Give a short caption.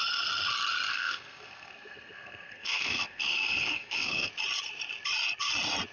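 Spinning wooden spindle on a wood lathe being cut by a hand-held turning tool.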